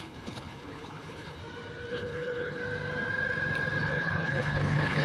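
A motor vehicle's engine running, a steady hum with a faint whine that rises slightly in pitch and grows steadily louder, with a deeper drone joining about three and a half seconds in.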